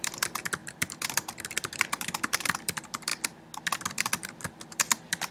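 Typing on a computer keyboard: quick, irregular runs of keystrokes with a short pause about three and a half seconds in.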